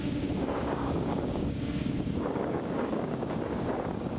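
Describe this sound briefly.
A small quadcopter's brushless motors and propellers, heard through the onboard camera's microphone, humming steadily while wind buffets the mic in gusts.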